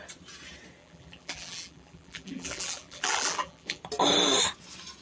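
Metal spoon scraping and clinking on a steel plate while rice is scooped up: a few soft scrapes, then two louder ones about three and four seconds in.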